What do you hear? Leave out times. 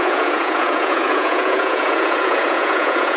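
Diesel engines of a Swaraj tractor and a JCB 3DX backhoe loader running.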